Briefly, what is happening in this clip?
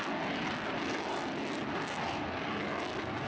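F-35B Lightning II's single F135 turbofan engine, a loud steady jet roar from the aircraft in flight.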